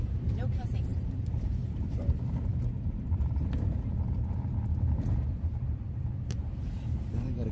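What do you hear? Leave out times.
Cabin noise of a Honda CR-V driving on a gravel road: a steady low rumble of the engine and tyres on the unpaved surface.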